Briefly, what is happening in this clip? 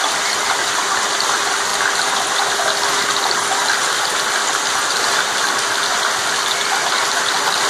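Rain falling on a small garden pond while its waterfall trickles over rocks into it: a steady sound of running and splashing water.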